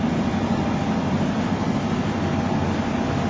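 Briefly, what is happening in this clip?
ERNST PLUTON deburring machine running as it grinds the burr off a 10 mm metal plate.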